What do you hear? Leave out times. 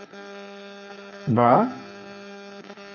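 Steady low electrical hum with a buzzy edge, an interference drone picked up by the recording.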